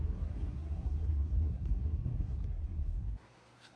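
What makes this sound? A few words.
wind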